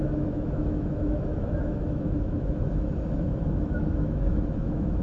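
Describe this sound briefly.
MTR Q-Train, an electric metro train built by CRRC Qingdao Sifang, pulling out of an underground station and running into the tunnel.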